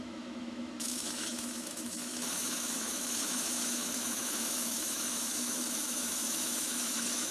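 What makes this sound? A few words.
welding arc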